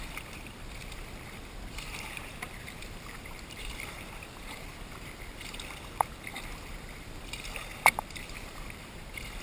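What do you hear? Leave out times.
Sea kayak paddling: faint, repeated swishes of the paddle blades entering and leaving the water, with a handful of sharp clicks scattered through.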